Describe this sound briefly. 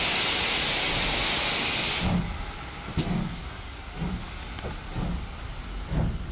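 GWR City class 4-4-0 steam locomotive No. 3717 City of Truro moving off slowly.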